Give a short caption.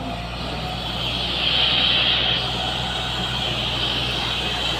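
Diesel engine of an L&T-Komatsu hydraulic excavator running steadily while it digs.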